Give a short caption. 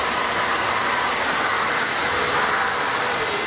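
Construction vacuum cleaner running, its floor nozzle sucking crumbled old parquet glue and grit off a bare concrete screed.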